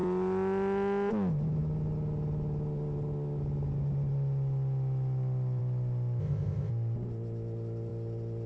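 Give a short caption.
Suzuki B-King's inline-four engine and exhaust under way, with a deep note. The engine revs up in gear.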